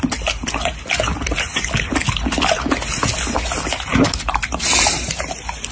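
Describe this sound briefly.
Piglet snuffling and making small grunts, with two louder snorts.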